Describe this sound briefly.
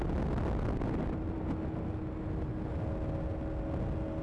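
Bajaj Pulsar 200NS single-cylinder engine running at a steady cruise, its note stepping to a new pitch a few times, under heavy wind rumble on the microphone.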